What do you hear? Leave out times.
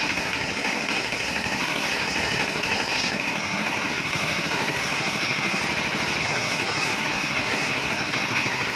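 Horizontal band sawmill running steadily as its blade rips lengthwise through a log of red timber: a continuous machine hum with a high, even whine.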